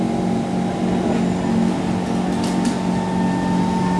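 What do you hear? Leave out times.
SMRT C151 train car with the steady hum of its onboard equipment.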